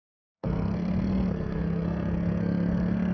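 Chevrolet 327 small-block V8 in a Model A rat rod, held at high revs through a burnout with the rear tyres spinning. It starts suddenly about half a second in, steady and loud, and its pitch dips briefly near the middle.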